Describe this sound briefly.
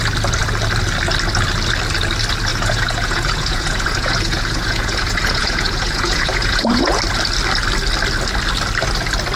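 Steady trickle of running water pouring into a garden fish pond, with scattered small clicks and one brief louder sound late on.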